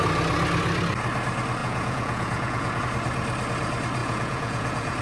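Mahindra 555 DI tractor's diesel engine just after starting, running a little fast at first and then settling to a steady idle about half a second in.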